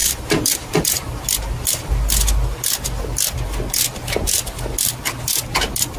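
Ratchet wrench with a 14 mm socket clicking steadily as it turns the alternator bolt, about three to four sharp clicks a second.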